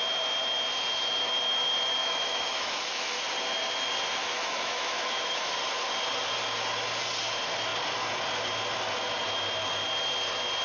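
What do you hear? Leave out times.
Cordless battery-powered air inflator pumping air into the tube of an inflatable boat through its valve.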